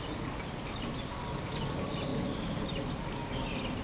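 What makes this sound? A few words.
garden birds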